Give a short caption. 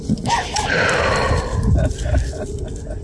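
Puppies giving a few short, faint whimpers.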